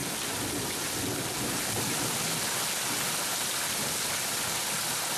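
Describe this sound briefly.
Steady rain of a thunderstorm.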